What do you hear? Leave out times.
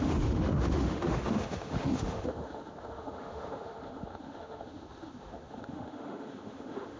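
Wind buffeting the microphone of a camera carried down a ski slope at speed, with the hiss and scrape of sliding on snow.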